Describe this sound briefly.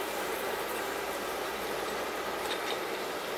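Road-rail excavator with a rotating brush sweeping snow from railway switches: a steady engine hum under the hiss of the brush and blown snow.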